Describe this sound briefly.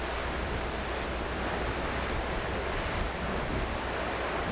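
Wind buffeting the microphone.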